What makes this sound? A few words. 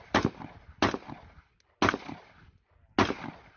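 gunshot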